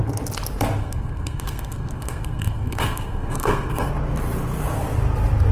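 Cardboard shipping box handled and turned over on a wooden board: light rustling with four sharp knocks, the loudest a little over two and a half seconds in.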